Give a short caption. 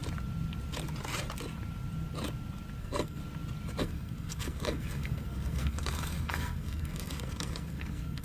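Sulcata tortoises biting into a piece of raw carrot: irregular sharp crunches, with newspaper crinkling as they shuffle their feet and shells on it.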